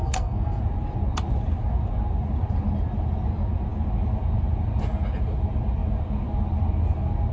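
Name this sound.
train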